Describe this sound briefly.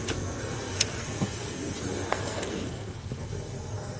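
A motor running with a steady low hum, with a few faint clicks over it.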